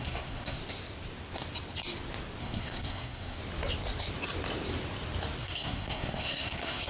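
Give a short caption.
Red cord being looped and pulled tight on a wooden lucet.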